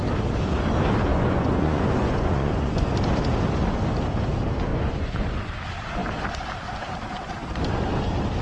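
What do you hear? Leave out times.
Heavy wind noise on the microphone of an electric dirt bike riding a rocky dirt trail, with tyres crunching over gravel and scattered clicks of small stones.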